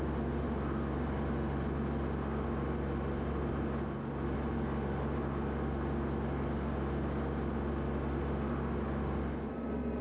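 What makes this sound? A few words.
tractor engine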